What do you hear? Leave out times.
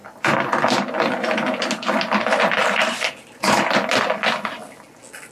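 Wire-mesh skimmer scooping boiled edible white snails out of a pan: the shells clatter and click against each other, the mesh and the pan in three bouts of rapid clicking.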